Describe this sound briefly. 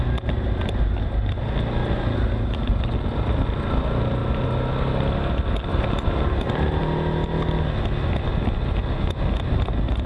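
ATV engine running at low trail speed, its pitch rising and falling with the throttle, with scattered knocks and rattles from the machine jolting over the rough dirt trail.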